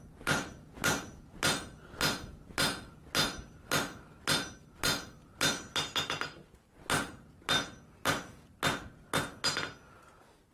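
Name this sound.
hammer on anvil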